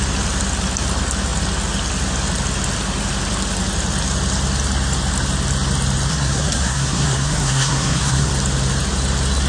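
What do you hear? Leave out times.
Steady rain falling on a wet road.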